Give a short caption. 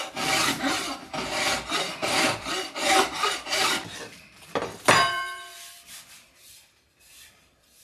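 Hand tool shaving and scraping a wooden axe handle in quick repeated strokes.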